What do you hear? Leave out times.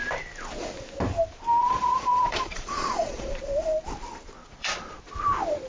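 A person whistling a slow, wandering tune, the notes sliding up and down, with a few sharp knocks.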